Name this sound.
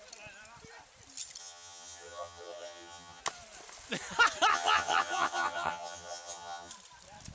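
voice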